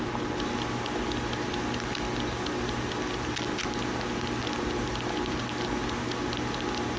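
Tabby kitten suckling on fleece bedding as if nursing: faint, irregular little sucking clicks, several a second, with a few louder ones about two and three and a half seconds in.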